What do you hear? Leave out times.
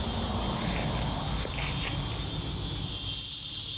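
Steady high-pitched chorus of insects trilling.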